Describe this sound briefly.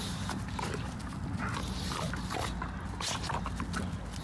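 Two puppies play-fighting on grass, with a scattering of short, sharp yips and scuffling sounds at irregular moments.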